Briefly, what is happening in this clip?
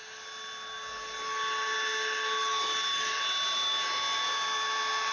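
Einhell TP-ET 18 Li BL cordless brushless palm router whining steadily at about 30,000 RPM, louder and rougher in two stretches while its chamfer bit cuts along the edge of a pine board.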